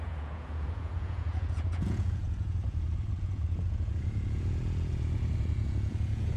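Motorcycle engines running at low revs, a steady low throb that swells about one and a half seconds in as a BMW R1200GS boxer twin rolls up close, with a short clack at that moment.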